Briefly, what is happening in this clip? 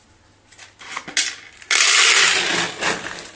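A plastic bag of dry cat food rustling and crinkling as it is handled.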